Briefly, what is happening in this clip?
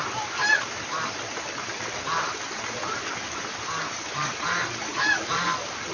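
Domestic white geese honking.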